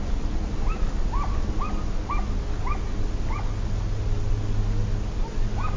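A series of six short, hooked calls, about two a second, then one more near the end, from a distant animal, over a steady low rumble.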